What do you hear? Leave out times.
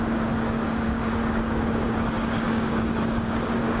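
Sport motorcycle engine accelerating under way.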